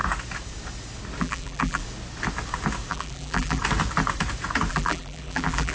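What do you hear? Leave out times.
Computer keyboard typing: irregular bursts of keystroke clicks separated by short pauses.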